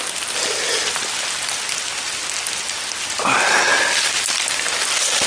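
Rain falling steadily, an even hiss with scattered drop ticks. A louder swish rises about three seconds in and lasts about a second, and another comes near the end.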